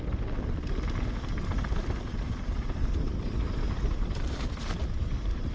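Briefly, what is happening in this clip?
Mountain bike riding down a dirt singletrack: wind buffeting the action camera's microphone as a steady low rumble, with knobby tyres rolling over dirt and the bike rattling in scattered small clicks.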